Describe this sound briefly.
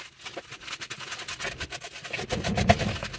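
Tap water running into a stainless steel sink of soapy water while hands squeeze and scrub a soaked plush toy under the stream.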